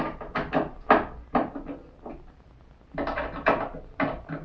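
Wooden knocks and clatter of a plywood overarm dust-collection arm being moved and folded on its upright mount. There are two bunches of sharp knocks, the first in the opening two seconds or so and the second a little past the middle.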